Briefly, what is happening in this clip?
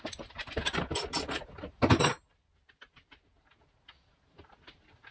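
Hands working on a car's rear body panel.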